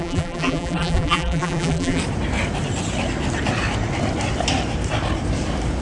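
Shar-Pei dog panting, with short irregular scuffing noises.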